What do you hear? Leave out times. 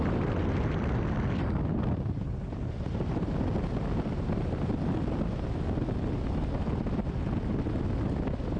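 Wind buffeting the microphone over the steady rush of a Haynie 23 SuperCat bay boat running across open water.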